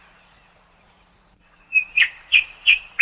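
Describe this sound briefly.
Bird chirping in a looped background track.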